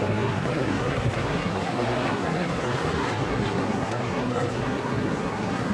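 Low engine hum of a bulk carrier and its escorting tug under way, over wind on the microphone and the wash of water. A brief thump about a second in.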